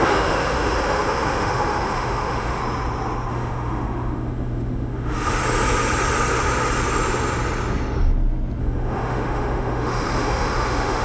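A person's slow, deep breaths close to the microphone, three long airy hisses each lasting a few seconds with short pauses between. This is paced breathing in time with a heart-rate-variability app's guide.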